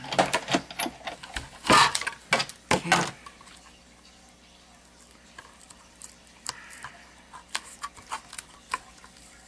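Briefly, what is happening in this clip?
Die-cutting machine being run to cut a metal die through cardstock.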